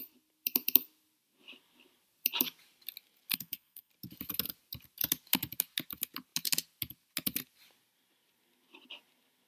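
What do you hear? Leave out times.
Scattered single computer clicks.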